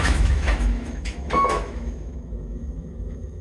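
KONE MonoSpace DX lift car running down and slowing to a stop, a low steady hum that fades, with a few short clicks and a brief tone about one and a half seconds in.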